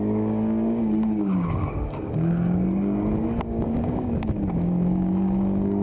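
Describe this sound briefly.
2002 Honda S2000's 2.0-litre inline-four engine driven hard, its note rising and falling over and over with throttle and gear changes.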